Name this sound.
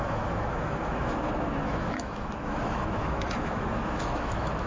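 wooden box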